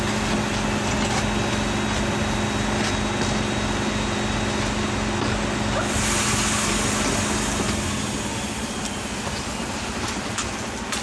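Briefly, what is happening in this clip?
Crane truck's engine running steadily, a low drone that powers the knuckle-boom crane, with a few sharp knocks over it.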